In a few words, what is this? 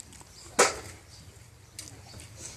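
birds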